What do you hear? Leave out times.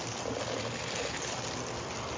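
Vacuum cleaner running on a shag rug, its motor humming steadily under constant crackling and rattling as grit, glitter and small stones are sucked up.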